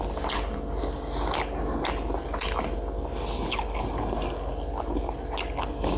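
A person chewing a mouthful of rice and chicken close to a clip-on microphone: faint, irregular soft mouth clicks, about one or two a second.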